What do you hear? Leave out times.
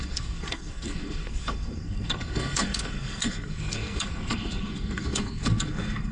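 Small metal nuts and flat washers being handled and threaded by hand onto the battery hold-down studs: scattered light metallic clicks and taps over low handling noise.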